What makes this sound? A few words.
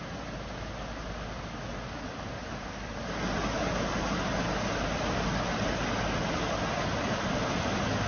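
flowing water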